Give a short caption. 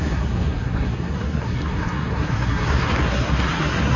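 Road traffic on a wide multi-lane city street: a steady wash of passing cars.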